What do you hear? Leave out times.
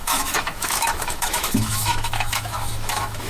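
Irregular light metallic clicks and scrapes as a fish wire is pushed into a hole in a car's frame rail and rattles along inside the steel.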